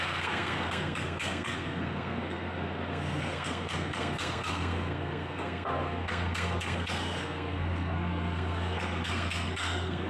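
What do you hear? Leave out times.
Sharp knocks and taps from installation work on cubicle partition panels, coming in small clusters of two to four, over a steady low hum.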